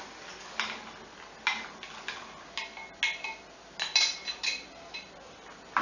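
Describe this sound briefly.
A wooden spatula stirring white peas into thick masala in a non-stick frying pan, with irregular knocks and scrapes against the pan.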